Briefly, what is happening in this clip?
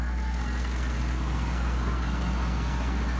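Soft-serve ice cream truck idling, a steady low engine drone with an even running rhythm.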